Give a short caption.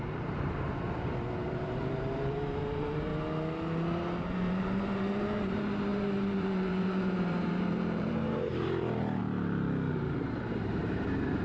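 Sport motorcycle engine heard from the rider's seat, its pitch rising and falling repeatedly as the rider accelerates and shifts through the gears, over a steady rush of wind noise.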